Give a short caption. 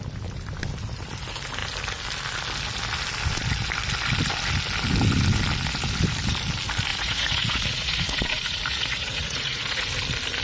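Slab of pork belly deep-frying in hot oil in a wide steel pan.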